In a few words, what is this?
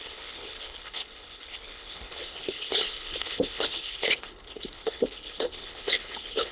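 frying food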